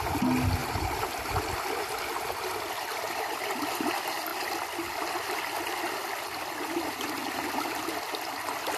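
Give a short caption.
Muddy water rushing steadily through the opening of a bamboo-fence fish trap into its net.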